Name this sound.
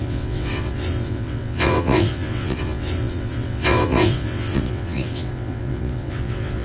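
ice cream scoop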